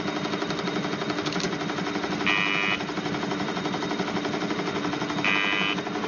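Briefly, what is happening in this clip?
Automatic single-straw film/paper packing machine running at high speed: a rapid, continuous mechanical clatter over a steady hum.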